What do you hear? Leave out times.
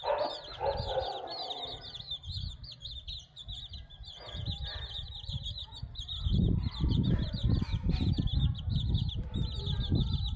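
Young chicks cheeping continuously in a high chorus as they feed.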